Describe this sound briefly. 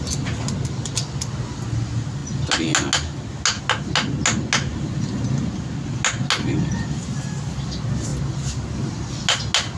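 Sharp metallic taps and clinks of hand tools on metal steering box parts, coming in quick clusters of two to five at irregular intervals, over a low steady background hum.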